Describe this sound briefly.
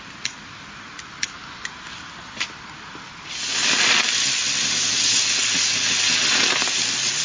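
Small Category 1 ground fountains burning.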